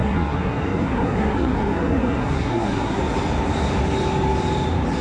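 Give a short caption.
Duewag B80D light-rail car running on the track, heard from inside the car: a steady loud rumble with a whine that falls slowly in pitch.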